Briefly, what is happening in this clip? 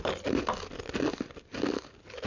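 Close-miked, loud crunching and chewing of carbonated ice, one crunch after another.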